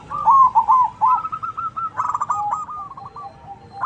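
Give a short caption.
Zebra doves singing: repeated phrases of rapid staccato cooing notes, each ending in a few lower, falling coos, one bird answering another.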